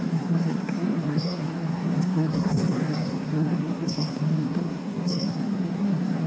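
Steady low outdoor rumble with short high chirps of a small bird about once a second, and one sharp knock about two and a half seconds in.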